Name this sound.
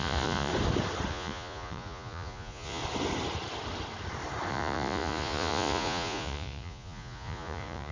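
ocean waves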